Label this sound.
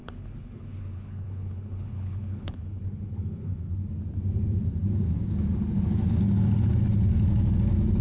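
vehicle engine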